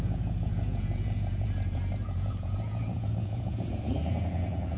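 A car's engine and exhaust running loud, with a deep, steady rumble and a fast, even pulse as the car pulls away under power.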